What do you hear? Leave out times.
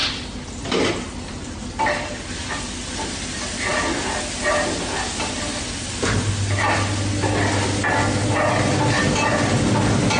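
Onion and garlic sautéing in olive oil in a hot iron skillet: sizzling while a wooden spatula stirs and scrapes the pan, growing busier and louder.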